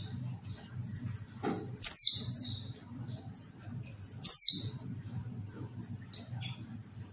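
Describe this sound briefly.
Female white-eye (pleci) calling.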